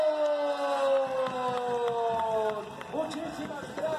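Murga chorus holding a long final note that sinks slowly in pitch for almost three seconds, followed by short voices or shouts about three seconds in.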